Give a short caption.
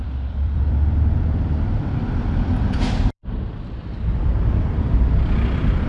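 Road traffic on a bridge: vehicle engines rumbling low and steady under tyre and road noise.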